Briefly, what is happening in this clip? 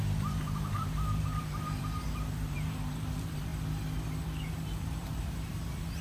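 Low engine hum of a passing motor vehicle fading away.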